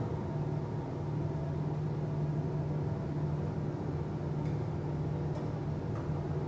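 Steady mechanical hum of a large robot-arm 3D printer at work, extruding a big print, with a few faint ticks in the second half.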